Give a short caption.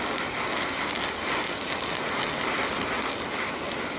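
Handheld gas torch running steadily, its flame searing the skin of sliced cured mackerel (shime saba) on a wooden board.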